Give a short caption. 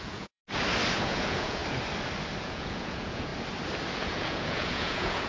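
Ocean surf breaking against a rocky shore with wind buffeting the microphone, a steady rush of noise.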